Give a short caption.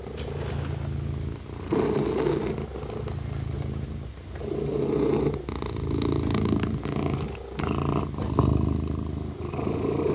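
A kitten purring steadily, the rumble swelling and easing in waves with its breathing.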